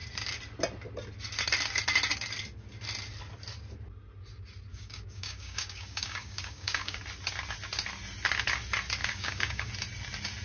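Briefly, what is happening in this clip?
Aerosol spray-paint can spraying.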